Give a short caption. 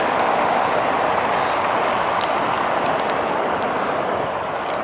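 Open-square city ambience.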